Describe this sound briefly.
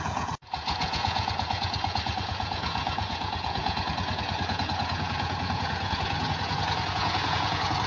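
Single-cylinder diesel engine of a 12-horsepower two-wheel power tiller running steadily under load while tilling, with a rapid, even knocking beat.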